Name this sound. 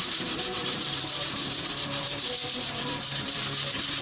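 hand sanding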